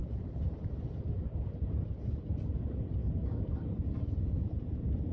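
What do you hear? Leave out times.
Wind buffeting a phone microphone: a loud, steady low rumble of gusting noise.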